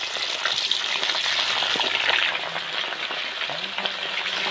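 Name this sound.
frying food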